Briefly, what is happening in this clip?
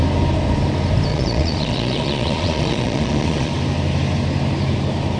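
Gearless Enercon E-141 EP4 wind turbine running, heard from the foot of its tower: a steady low hum over an even noise.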